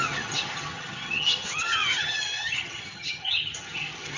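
Young kittens mewing: short, high, arching cries, one at the start, two overlapping about one and a half seconds in, and a few more near the end.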